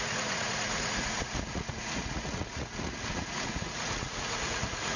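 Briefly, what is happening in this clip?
Cummins 12-valve 5.9-litre turbo-diesel inline-six running steady and strong, heard close up under the open hood.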